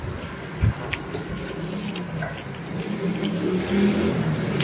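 Wet, sticky sounds of eating with the hand: fingers kneading rice and pulling up a piece of meat, with a few small clicks and a soft thump about a second in. A low hum builds in the second half.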